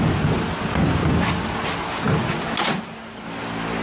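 1940 Ford's interior door handle and latch worked by hand as the door is opened, giving a series of metal clicks and knocks. The loudest is a sharp clack just under three seconds in.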